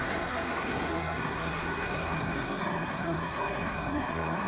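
AgustaWestland AW169 twin-turbine helicopter running at high power on the ground and lifting off, a steady rotor roar over a low hum. A thin high turbine whine comes in about two seconds in.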